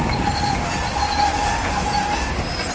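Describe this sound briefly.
A freight train of boxcars and covered hoppers rolls past close by, its steel wheels rumbling and clacking over the rail joints. A thin, high steady squeal from wheels against the rail comes and goes over the rumble.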